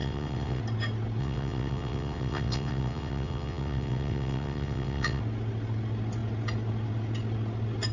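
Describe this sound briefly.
A metal utensil clinking against a glass bowl and a pan as cooked meatballs are lifted out of their fat into the bowl.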